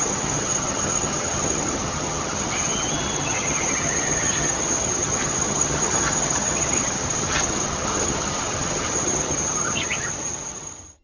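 Chorus of insects calling in steady high-pitched trills, the loudest trill stopping about two and a half seconds in and again near the end, with a few faint bird chirps; it fades out at the very end.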